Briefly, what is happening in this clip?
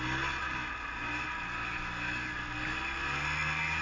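Snowmobile engine of a modified 2006 Ski-Doo Tundra pushing through deep powder.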